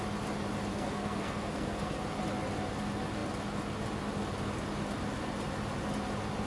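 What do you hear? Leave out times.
Sawmill machinery running steadily: a constant low hum with no change in pitch or loudness.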